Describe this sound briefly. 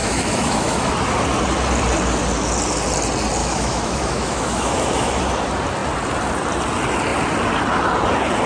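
City street traffic: cars driving past on a wide avenue, a steady noise of tyres and engines that swells now and then as single vehicles go by.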